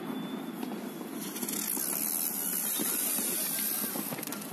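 Distant New Year fireworks going off all over a city: a dense, steady rumble of many bursts blending together, with a few sharper pops and crackles, most of them near the end.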